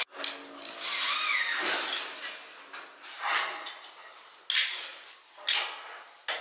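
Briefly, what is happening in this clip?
Light clinks, taps and clatter of a metal carpenter's square and hardwood stair pieces being handled and set against the steps. The sound breaks off abruptly a few times.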